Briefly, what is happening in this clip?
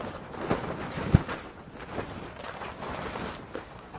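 Nylon fabric of a pop-up hub tent rustling and flapping in swells as its sides are pulled out and opened, with a few sharp knocks.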